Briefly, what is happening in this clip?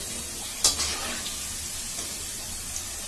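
Chicken balls deep-frying in hot oil in a metal kadai, a steady sizzle, while a metal spoon stirs and lifts them out.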